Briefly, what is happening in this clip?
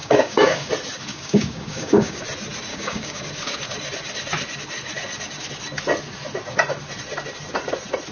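Hard scraper scraping softened grease and burnt-on carbon off the bottom of a stainless steel saucepan, a steady quiet scratching broken by sharp metallic clinks and knocks of the pot and scraper.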